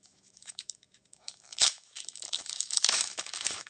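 Foil trading-card pack wrappers crinkling as hands pick through a pile of packs, with one sharp crackle a little under two seconds in and steady crinkling from about halfway on.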